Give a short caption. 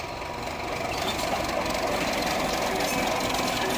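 Class 751 diesel locomotive hauling a freight train, approaching and passing.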